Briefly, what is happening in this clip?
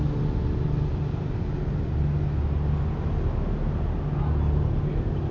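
City street traffic: a steady rumble of engines and road noise from passing vehicles.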